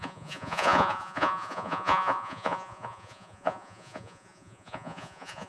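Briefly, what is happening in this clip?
Metal parts and tools being handled and knocked together.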